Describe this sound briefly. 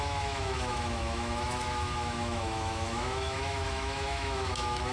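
A low hum under a droning tone of several pitches that slowly rises and falls throughout.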